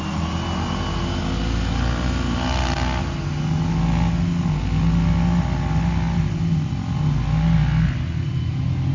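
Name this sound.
off-road vehicle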